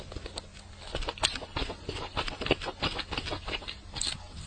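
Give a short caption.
Close-miked eating sounds: chewing and mouth clicks from eating spicy sauce-coated skewered meat, a dense continuous run of small clicks and smacks.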